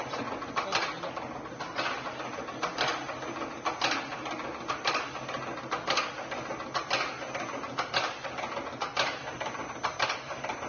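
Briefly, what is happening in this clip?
Hasung hollow bead making machine running, forming a 5 mm metal tube into a chain of hollow beads.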